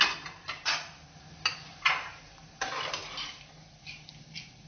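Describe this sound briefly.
Metal ladle clinking and scraping in a wok of hot oil as fried meat pieces are scooped out, with a light sizzle of frying.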